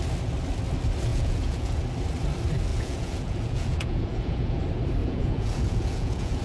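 Road noise inside a car cabin on a wet highway: a steady low rumble of tyres and engine under a hiss of rain and spray. The hiss drops away for about two seconds while passing under an overpass, and there is a single sharp click about three and a half seconds in.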